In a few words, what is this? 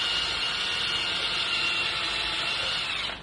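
drill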